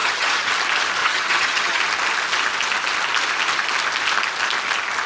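A church congregation applauding: many hands clapping in a steady patter that eases off slightly near the end.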